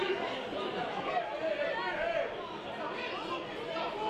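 Several people talking over one another at the ground: players' and spectators' voices mixing into chatter.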